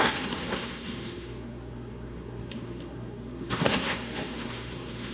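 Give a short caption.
Sugar poured from a plastic measuring spoon into the metal pan of a bread machine, a granular hissing patter.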